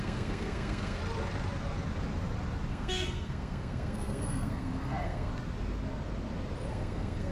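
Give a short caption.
Street traffic: cars and taxis rolling slowly past with a steady low rumble, over indistinct chatter from people along the sidewalk.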